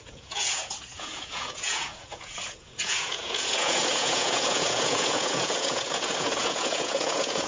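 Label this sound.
concrete pour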